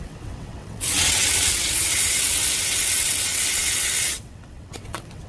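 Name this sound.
impact wrench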